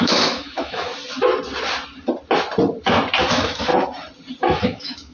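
Heated kitchen knife stabbing and sawing into a thin plastic water bottle: the plastic crackles and squeaks in a string of short, irregular bursts.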